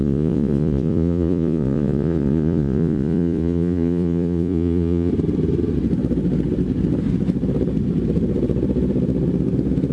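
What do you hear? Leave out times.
Kawasaki Ninja sport bike's engine running steadily at low, rolling speed, heard muffled through a camera mounted on the bike.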